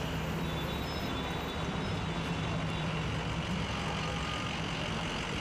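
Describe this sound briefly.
City street traffic: trucks, vans and a bus running close by.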